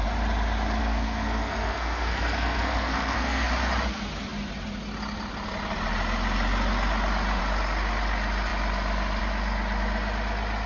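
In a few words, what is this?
truck engine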